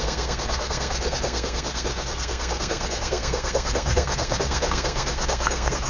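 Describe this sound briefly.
Drawing on paper: a drawing tool scratching steadily and faintly across the page.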